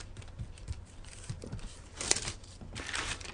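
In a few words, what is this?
paper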